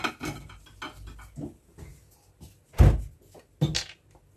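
Kitchen handling noises: small clicks and rustles, then a loud knock about two and a half seconds in and a second, lighter knock about a second later.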